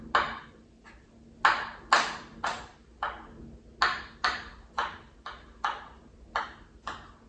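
Knife chopping a hard-boiled egg on a wooden cutting board: a run of sharp knocks of the blade on the board, about two a second.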